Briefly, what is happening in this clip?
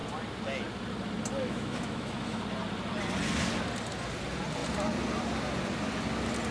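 Aston Martin Vanquish S V12 engine running at low revs as the car pulls away slowly.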